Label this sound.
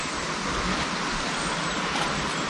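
forest ambience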